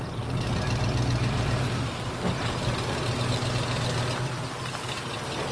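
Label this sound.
vehicle engine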